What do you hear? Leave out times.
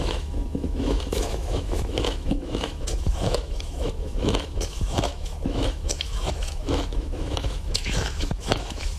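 Ice chunks dusted with matcha powder being bitten and crunched between the teeth, close to a clip-on microphone: a dense, irregular run of sharp crunches and cracks with chewing.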